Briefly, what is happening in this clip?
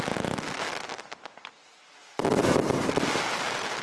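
A 36-shot, 1.2-inch consumer fireworks cake firing: a rapid, near-continuous string of launch shots and aerial bursts.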